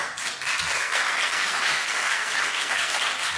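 Church congregation applauding: a dense patter of many hands clapping that starts a moment in and begins to fade near the end.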